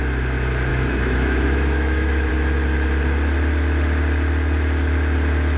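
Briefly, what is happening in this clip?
Evolution 7-77 seven-cylinder radial engine of an RC Ag-Cat running in flight, heard close up from a camera on the airframe.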